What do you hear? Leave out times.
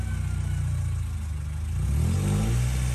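2000 Acura Integra GSR's DOHC VTEC four-cylinder idling steadily, freshly started and running smoothly.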